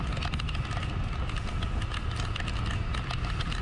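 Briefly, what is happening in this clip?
Wind buffeting the camera of a motorcycle riding at about 70 km/h in heavy rain: a heavy, steady rumble dotted with many irregular taps of raindrops striking the camera.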